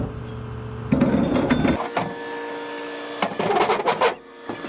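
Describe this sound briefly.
Rollback tow truck running with a steady hum, with a few short knocks.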